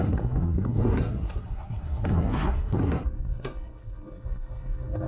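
Heavy wind rumble on the rider's camera microphone as a stunt scooter drops in down a wooden ramp and launches into the air, with surges of rushing air and a faint steady hum in the middle.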